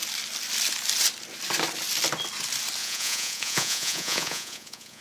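Tissue paper rustling and crinkling as twisted pieces are pushed into a container, with a few sharper crackles along the way.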